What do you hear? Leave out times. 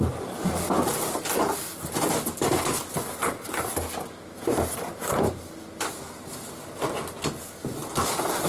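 Cardboard packaging being handled inside a large shipping box: irregular rustles, scrapes and knocks as cardboard pieces are lifted out past plastic wrap.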